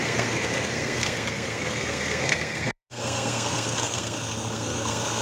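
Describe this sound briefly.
John Deere tractor running steadily under load while its rear-mounted flail mulcher chops and crushes olive prunings into mulch, a dense, continuous grinding racket over the engine hum.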